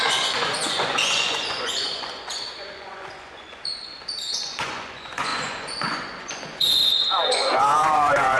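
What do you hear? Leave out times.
Gymnasium sound during a youth basketball game: a basketball bouncing on the hardwood floor, thuds and indistinct voices of players and spectators, echoing in the large hall.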